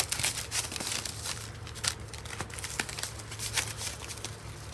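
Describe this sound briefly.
Plastic bubble mailers crinkling and rustling as they are handled and stacked, with many small irregular crackles and taps, over a steady low hum.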